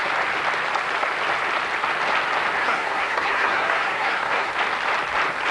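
Studio audience applauding: steady clapping from many hands, tailing off slightly near the end.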